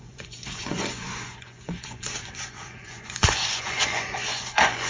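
Hands handling leather ring planners on a desk: soft rustling and scraping, with two sharp taps about three and a half seconds in and near the end.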